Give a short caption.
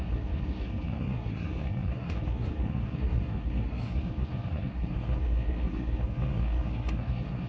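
Steady rumble of a Keihan electric train running, heard from inside the carriage.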